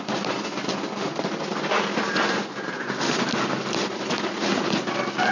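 Blackboard duster wiping chalk off a blackboard in repeated strokes, with scattered clicks and knocks. A held pitched sound with several steady tones sets in near the end.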